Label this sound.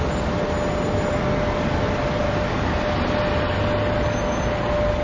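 traffic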